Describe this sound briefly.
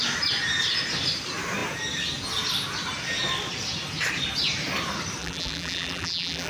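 Several birds chirping and calling, many short high chirps scattered throughout over faint background noise.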